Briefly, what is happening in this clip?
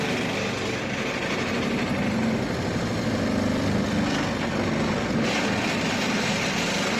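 Hydraulic vibratory pile driver (vibro hammer) on an excavator's boom shaking a steel pile down into the riverbed: a loud, steady mechanical buzz.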